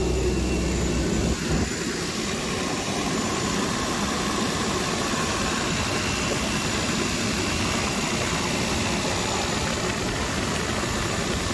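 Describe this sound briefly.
Cummins diesel engine of a fire pumper truck idling steadily with a deep hum.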